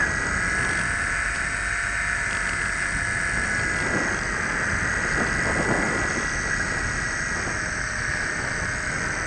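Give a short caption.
Airflow buffeting the microphone of a camera riding on a ParkZone Radian electric RC glider in flight, over a steady high whine from its electric motor and propeller.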